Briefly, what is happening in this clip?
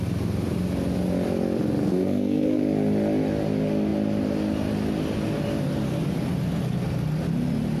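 Busy road traffic of small motorcycles, scooters and cars passing close by, engines running in a steady stream.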